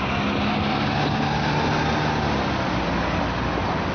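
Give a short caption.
Road traffic: a motor vehicle passes.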